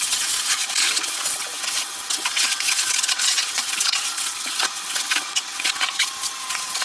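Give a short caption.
Plastic packaging bags crinkling and rustling while parts are unwrapped, with scattered clicks and light knocks of handled parts.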